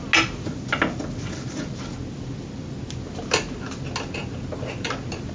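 Scattered sharp clicks and taps of a snap-on presser foot and its metal and plastic fittings being handled at the needle area of a Singer Heavy Duty sewing machine, the loudest click just under half a second in and another about three and a half seconds in.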